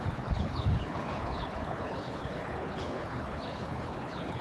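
Small birds chirping faintly, a steady run of short, high notes that each fall in pitch, about one or two a second.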